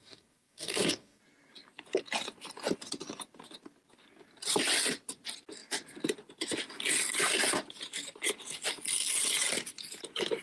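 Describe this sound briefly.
Cardboard packaging of a toy blind box being cut with scissors and torn off. A few scattered snips and crackles come first.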